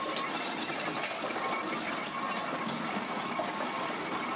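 Steam roller running: a steady hiss of steam mixed with a dense, fast metallic clatter from its engine and gearing.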